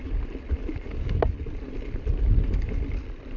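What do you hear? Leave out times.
Mountain bike riding down a dirt and rocky singletrack: a steady low rumble of wind on the microphone and tyres running over dirt and rock, with a few sharp clicks and knocks from the bike over rough ground.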